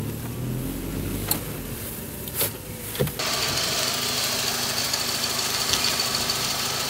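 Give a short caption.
Car in motion heard from inside the cabin.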